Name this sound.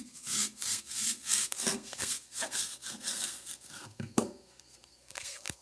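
handsaw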